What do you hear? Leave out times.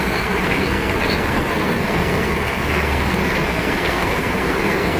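Steady outdoor background noise with a low rumble.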